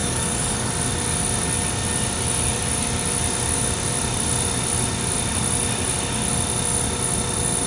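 Brent electric potter's wheel running steadily under a clay centering job, a constant motor hum with a steady high whine and no change in speed.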